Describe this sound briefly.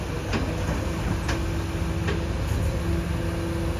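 Scania P360 rear-loader garbage truck's diesel engine running.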